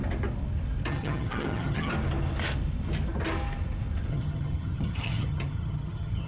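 Homemade three-cylinder compressed-air engine running under load, driving a lawnmower vehicle that pulls a loaded trailer: a steady low rumble with a cluster of louder, sharp clacking noises from about one to four seconds in and another about five seconds in.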